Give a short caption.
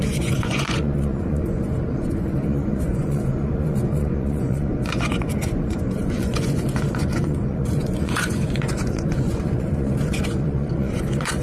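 Scissors cutting and tearing the seal of a cardboard smartwatch box.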